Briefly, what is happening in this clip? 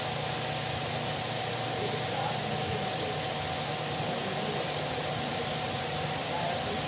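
Electric fan running with a steady whir and hum.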